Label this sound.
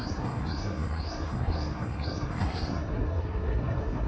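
bird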